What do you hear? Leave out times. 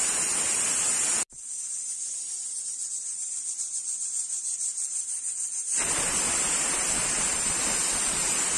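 Aluminium stovetop pressure cooker under pressure.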